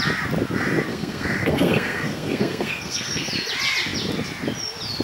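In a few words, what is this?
crow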